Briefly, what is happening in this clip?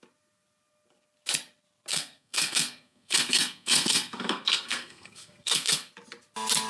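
Nail gun firing nails into pine boards: groups of sharp snaps at irregular spacing, mixed with knocks of boards being handled on a wooden workbench.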